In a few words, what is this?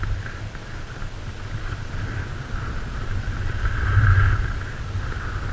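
snowboard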